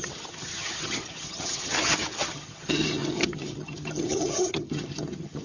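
Wind and sea noise aboard a sailboat tacking, with a creaking, squealing sound from about two and a half to four seconds in as the sheet is hauled around the cockpit winch.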